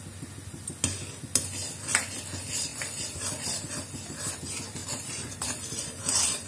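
A flat spatula stirring thickening milk in a metal kadhai, scraping across the pan in short strokes about every half second, which trail off near the end. The stirring is steady because the milk is being reduced for barfi.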